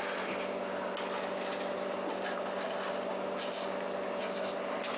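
Light scattered clicks and ticks over a steady low electrical hum.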